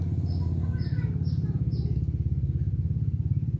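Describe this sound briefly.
A small engine running steadily nearby, a constant low hum.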